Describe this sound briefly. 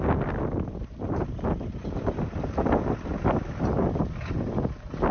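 Wind buffeting the microphone of a handheld phone, a loud uneven rumble that swells and drops in gusts.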